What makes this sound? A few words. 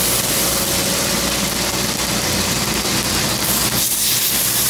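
frying batter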